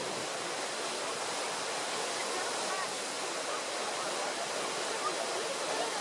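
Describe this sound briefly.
Churning whitewater of the Eisbach river standing wave: a loud, steady rush of water, with faint voices underneath.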